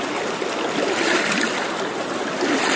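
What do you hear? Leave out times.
Someone wading through a shallow, stony creek.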